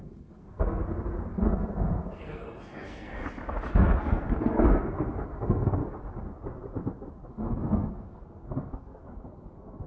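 Thunder rumbling: a sudden deep roll about half a second in, a loud crack about three and a half seconds in, then further rolls fading away toward the end.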